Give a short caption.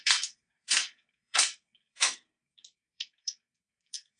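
Sharp clicks and taps from handling the small allergen dropper bottles while drops are placed on the skin.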